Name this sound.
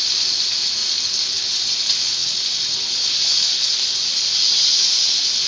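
frying fish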